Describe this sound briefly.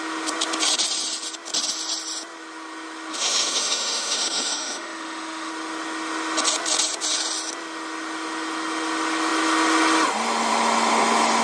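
Air carbon arc gouging with a 5/16-inch carbon at 600 amps, blowing out old welds.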